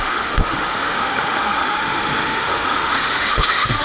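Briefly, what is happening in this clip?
Rental go-kart engine running at speed, its pitch rising and falling with the throttle through the corners, over a steady rush of noise.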